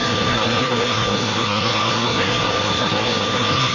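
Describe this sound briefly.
MCW Metrobus double-decker bus with its Cummins diesel engine running at a steady pitch for the whole stretch. A steady whine sits over the engine drone and a constant road-and-mechanical noise, and the pitch does not rise or fall.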